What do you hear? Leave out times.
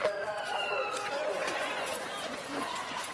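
Voices shouting over a wailing siren whose pitch glides up and down.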